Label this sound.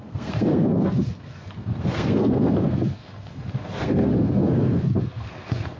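wind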